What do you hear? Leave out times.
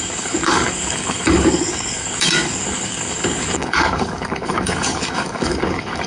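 Stew simmering and bubbling in a metal wok on a gas burner.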